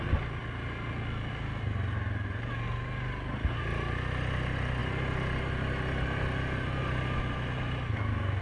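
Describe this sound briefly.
2019 Suzuki KingQuad 750's single-cylinder four-stroke engine running steadily under way, its note easing and swelling several times with the throttle, with a whine rising and falling with speed. Sharp knocks sound now and then over the engine.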